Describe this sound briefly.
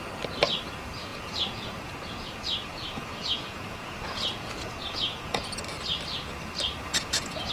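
Small birds chirping.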